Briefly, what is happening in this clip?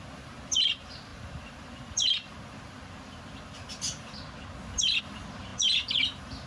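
Pet lovebirds calling.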